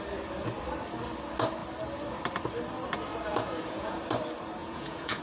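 A long screwdriver turning a screw deep inside a plastic Bluetooth speaker's housing, giving four sharp, separate clicks a second or two apart.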